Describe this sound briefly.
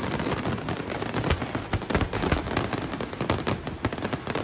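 Fireworks finale barrage.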